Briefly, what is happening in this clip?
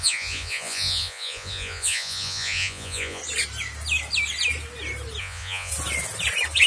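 Flock of budgerigars chirping and chattering.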